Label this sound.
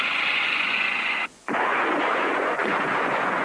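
jet aircraft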